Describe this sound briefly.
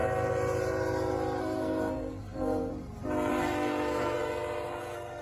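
Multi-chime air horn of a diesel freight locomotive sounding over the low rumble of the engine and passing cars.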